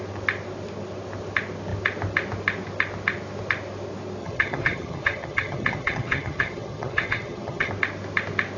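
Fingers tapping and typing on a smartphone touchscreen: faint, quick light clicks, about three a second, in three short runs with brief pauses between them. A steady low hum lies underneath.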